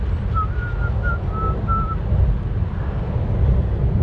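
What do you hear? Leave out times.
A steady low rumble.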